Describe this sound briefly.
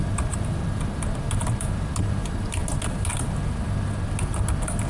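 Typing on a computer keyboard.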